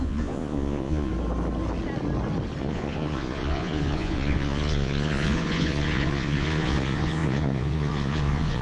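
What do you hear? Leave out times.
A small propeller aircraft passing overhead.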